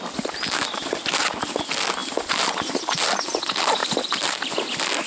Horse Eating 2 4416
Horse eating grass in field. Recorded with a Tascam DR-40x
bite, biting, chew, chewing, crunch, crunchy, eat, eating, equestrian, grass, hay, horse, horses, munch